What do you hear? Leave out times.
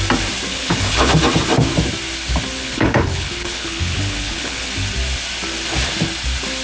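Shrimp sizzling in olive oil in a nonstick frying pan, a steady hiss, with a wooden spoon knocking and scraping against the pan at irregular intervals as they are stirred.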